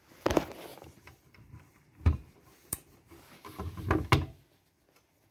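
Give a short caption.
Intel stock CPU cooler being pressed onto a motherboard by hand, its push pins clicking into place, with a series of separate clicks and knocks and handling rustle in between.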